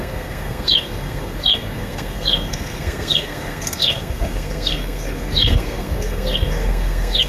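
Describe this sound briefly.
A bird chirping over and over.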